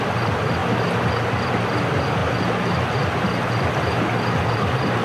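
Steady rush of river water running over rapids, with a faint high insect chirp repeating about four times a second.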